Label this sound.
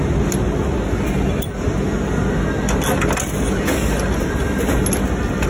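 car repair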